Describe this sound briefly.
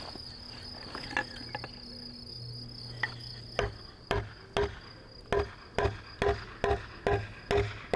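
Crickets chirping steadily throughout.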